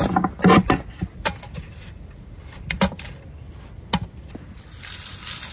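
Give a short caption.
Steel knife tapping and scraping on a wooden cutting board as sliced garlic is pushed off into a glass cylinder.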